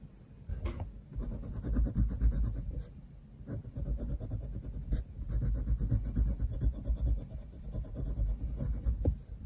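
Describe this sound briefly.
Coloured pencil shading on paper.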